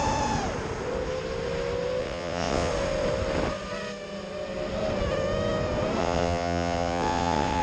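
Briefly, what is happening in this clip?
FPV racing quadcopter's brushless motors whining, heard from its onboard camera, the pitch rising and falling with the throttle over a rushing hiss.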